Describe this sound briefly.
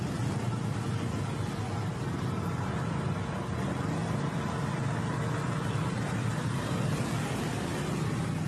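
Steady motor-vehicle and road noise while riding through city traffic close behind a scooter, engines running without a break.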